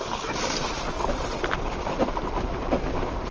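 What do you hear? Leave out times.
Motorcycle rolling slowly down a steep, rocky track: a low engine rumble with scattered knocks and crunches from the tyres and suspension over rocks, and wind on the microphone.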